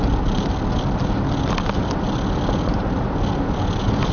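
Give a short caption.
Steady road and engine noise of a car driving through a road tunnel, heard from inside the cabin.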